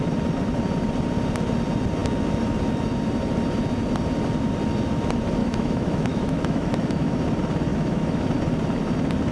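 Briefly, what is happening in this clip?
Steady drone of a KC-130 tanker's turboprop engines and propellers with rushing airflow, heard from inside the aircraft, with a constant thin whine over it.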